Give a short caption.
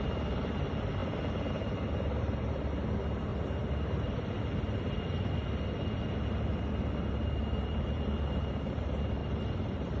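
Rescue helicopter hovering low over the sea: a steady, unbroken drone of rotor and engine with a thin high whine held over it.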